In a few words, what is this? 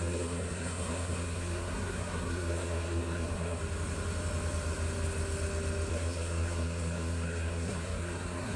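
excavator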